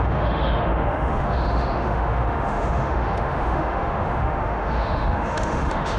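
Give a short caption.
Wild birds calling.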